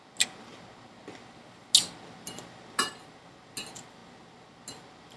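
Metal fork clicking and clinking against a plate at irregular intervals while spearing salad, with the sharpest clinks about one and a half and two and a half seconds in.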